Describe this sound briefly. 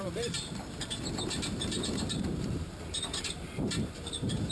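Solid-axle S10 Blazer's engine running as it crawls a rough off-road trail.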